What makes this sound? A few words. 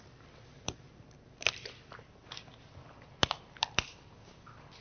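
handling noise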